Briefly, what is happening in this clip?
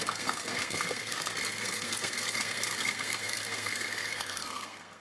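Compact Cook Pro multicooker's blade motor chopping shallots at speed 5.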